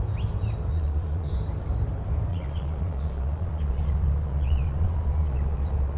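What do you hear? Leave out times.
Wind buffeting the microphone with a steady low rumble, with small birds chirping in short bursts several times in the background.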